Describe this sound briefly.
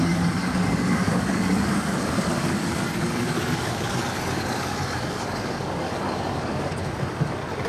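Miniature railway train, the Eurostar-style locomotive and its carriages, rolling past close by.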